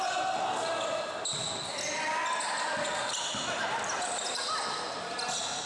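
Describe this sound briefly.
A basketball bouncing on a gym court amid the steady din of voices calling out, echoing in a large indoor hall.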